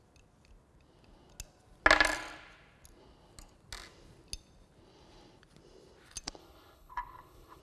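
Small metal suspension-bracket parts and a hex key clinking as the bracket is taken apart: one loud ringing metal clink about two seconds in, then a few lighter clicks and taps.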